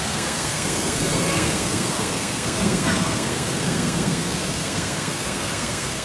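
Heavy thunderstorm downpour: rain pouring down in a steady hiss, a little louder through the middle.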